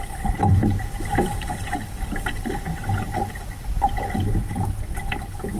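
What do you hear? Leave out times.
Water slapping and gurgling against the hull of a small home-built SCAMP sailboat under way, with irregular knocks.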